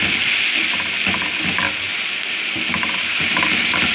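Julienned carrots, almonds and raisins sizzling in oil in a frying pan, stirred with a slotted spatula that scrapes and turns them in irregular strokes.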